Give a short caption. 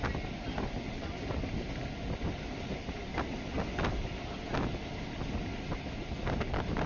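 Suburban electric local train running at speed, heard at an open carriage window: a steady rumble of wheels on the rails with wind buffeting the microphone.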